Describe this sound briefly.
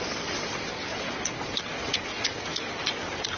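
A person eating spicy rice noodles (luosifen).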